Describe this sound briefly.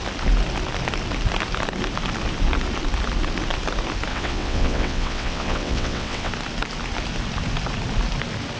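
Steady rain pattering on leaf litter and branches, many small drops ticking.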